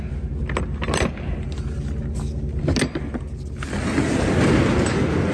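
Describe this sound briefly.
Rear roll-up door of a box truck being unlatched with a few sharp metal clicks and knocks.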